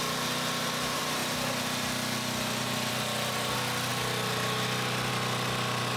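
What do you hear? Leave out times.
Kawasaki 1200 cc four-cylinder superbike engine, mounted in a homemade jet ski hull, running loud through its water-cooled exhaust.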